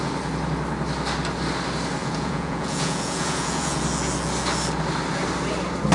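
Sportfishing boat's engine running with a steady low drone, and one sharp knock about five and a half seconds in.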